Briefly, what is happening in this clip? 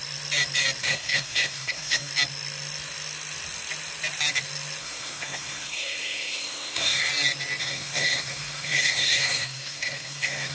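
Angle grinder running against the steel seam of a narrowboat roof, grinding it down flush. The steady motor hum is overlaid by a high-pitched grinding that comes and goes in runs of quick pulses as the disc bites, with brief lulls.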